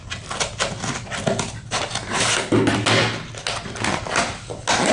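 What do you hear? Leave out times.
Paper and plastic packaging handled by hand: a sealed cardboard box is opened and a product wrapped in a plastic bag is taken out.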